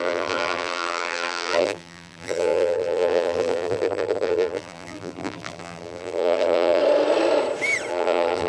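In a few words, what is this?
RC car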